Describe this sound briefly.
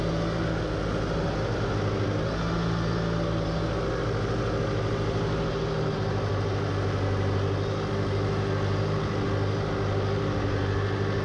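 Compact farm tractor's engine running steadily under load as it drives through a muddy, waterlogged field, heard close up from the driver's seat.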